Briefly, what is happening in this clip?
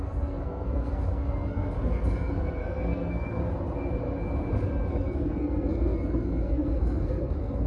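Electric tram running along its line, heard from inside the driving cab: a steady low rumble of wheels on rail.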